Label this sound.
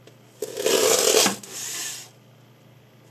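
knife cutting foam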